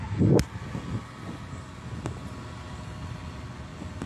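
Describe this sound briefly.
Paramotor engine running steadily at idle on the pilot's back.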